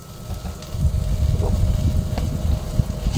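A low rumble with a few light clicks, then frying sizzle starting up near the end as marinated chicken pieces are tipped into the hot nonstick pan with the sautéed onion, garlic and ginger.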